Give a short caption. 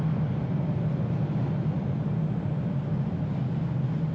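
MBTA Red Line subway train pulling into an underground station.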